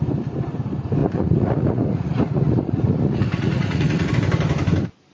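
Motorcycle engine running at a steady pulse while riding along a rough dirt track, with scattered knocks over it. The sound cuts off suddenly near the end.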